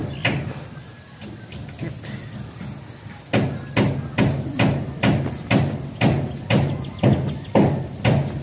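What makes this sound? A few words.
rooster, digging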